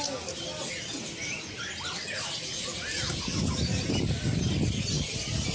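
Many caged songbirds chirping, with short, scattered high calls and little sweeping notes, and a low murmur building up about halfway through.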